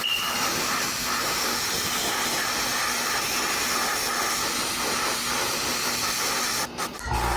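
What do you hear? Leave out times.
Airbrush spraying black primer with the compressor set to about 25 psi: a steady hiss of air and atomised paint.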